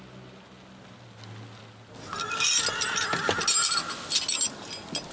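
Vintage car's engine fading as it drives away, then a metal chain and padlock clinking and rattling in quick, sharp clinks, with a wavering high-pitched squeal for a second or two at the start of the clinking.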